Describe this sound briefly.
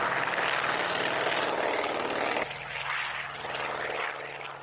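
Propeller aircraft engines running.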